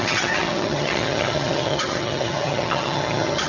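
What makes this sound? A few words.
machinery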